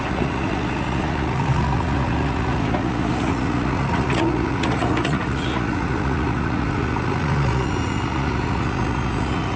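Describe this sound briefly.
JCB backhoe loader's diesel engine running steadily while the backhoe digs and swings loads of sand, its pitch shifting slightly with the work.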